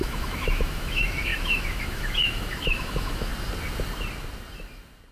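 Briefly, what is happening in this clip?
Birds chirping, with many short high calls following each other over a low steady rumble.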